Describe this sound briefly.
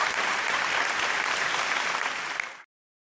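Audience applauding, a steady patter of clapping with a few sharper individual claps standing out.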